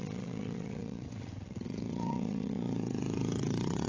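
Bajaj CT 100's small single-cylinder four-stroke engine running under load as the motorcycle rides along a rough dirt track. It gets louder from about two seconds in, and its pitch rises near the end.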